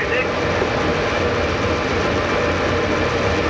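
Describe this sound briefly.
X class diesel-electric locomotive's engine running steadily, heard from inside its cab, with a few steady tones held over the noise as the locomotive rolls slowly along the track.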